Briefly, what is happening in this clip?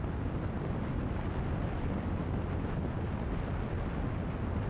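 Steady rush of wind over an outside-mounted camera's microphone, with the drone of a single-engine light aircraft's piston engine and propeller in flight.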